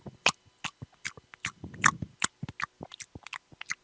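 Close-miked wet mouth sounds in ASMR style: irregular lip smacks and tongue clicks, several a second, with a soft low mumble near the start and again about two seconds in.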